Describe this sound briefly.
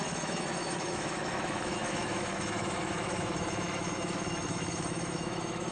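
Cougar twin-turbine transport helicopter flying past overhead, its main rotor giving a fast, steady chopping beat over the engine noise.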